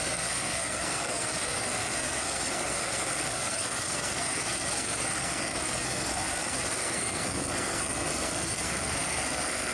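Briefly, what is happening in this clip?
Eurocopter EC145 helicopter running on the ground before takeoff, with a loud, steady blend of rotor noise and a high, thin turbine whine from its twin turboshaft engines.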